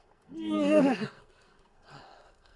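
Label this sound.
woman's voice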